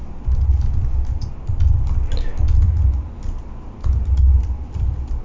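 Typing on a computer keyboard: key clicks with dull low thuds, in several uneven runs separated by short pauses.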